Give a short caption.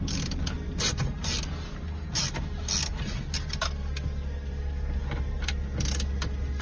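Small cordless electric screwdriver backing out the Phillips screws that hold a car's head unit in the dash: a low motor whir with sharp metallic clicks and clinks scattered through, about nine in all.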